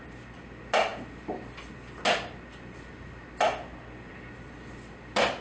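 Sharp clacks of wooden chess pieces set down on a wooden board and a chess clock being pressed in quick blitz play: four loud knocks a little over a second apart, with a fainter one just after the first.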